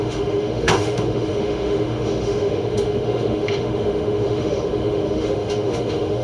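Steady background hum holding one fixed tone, with a single sharp click about half a second in and a few faint ticks.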